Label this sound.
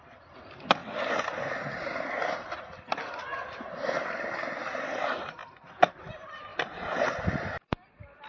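skateboard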